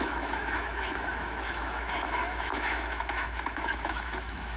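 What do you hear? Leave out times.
Indoor show-jumping arena ambience: a steady background of indistinct crowd voices, with a few scattered short knocks.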